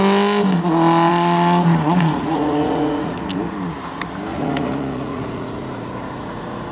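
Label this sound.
motorcycle exhaust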